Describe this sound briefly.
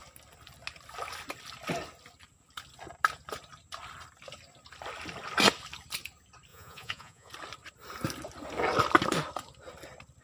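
Shallow muddy creek water splashing, sloshing and dripping irregularly as a man wades and works with his hands in it, pressing the bottom edge of a fishing net into the mud.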